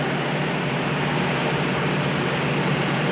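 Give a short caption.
75 kVA diesel generator set running steadily at constant speed, its engine hum loud and close from inside the open enclosure.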